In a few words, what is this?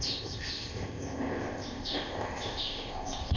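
bird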